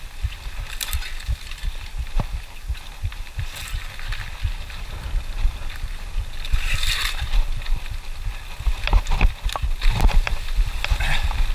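Mountain bike descending rough singletrack: a steady low rumble of wind on the camera microphone with frequent rattling knocks from the bike over roots and rocks, the sharpest clunks coming about nine to ten seconds in.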